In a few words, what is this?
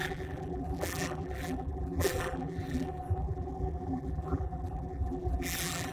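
breathing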